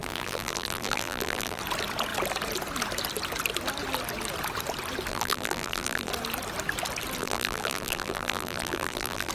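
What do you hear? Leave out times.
Steady sound of running water, a trickling stream.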